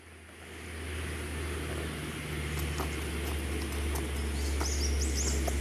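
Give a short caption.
Low rumble of wind buffeting the microphone outdoors.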